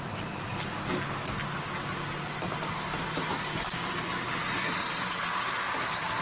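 Trim panel being pressed onto a Ford F-150's door: scattered light clicks and knocks as the push-pin clips snap in, a brief scraping rustle, and a sharper knock near the end.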